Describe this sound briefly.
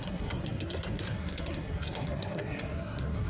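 Honda City with a newly replaced automatic transmission on the move, heard from inside the cabin: a steady low engine and road rumble, with scattered light clicks.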